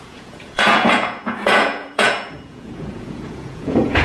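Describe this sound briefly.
Dishes, a stainless steel bowl and cutlery clinking and clattering as a dishwasher is unloaded.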